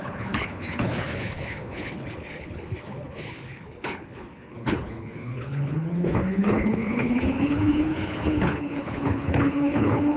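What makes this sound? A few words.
garbage truck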